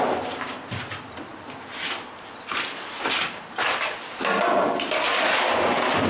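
Shovel scraping and scooping along the steel floor of a garbage truck body: a few short strokes in the first four seconds, then a longer, louder scrape from about four and a half seconds in.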